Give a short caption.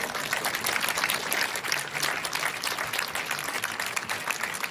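Audience applauding with many hands clapping.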